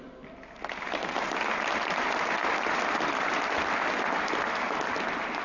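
Audience applauding, starting about a second in and tapering off near the end.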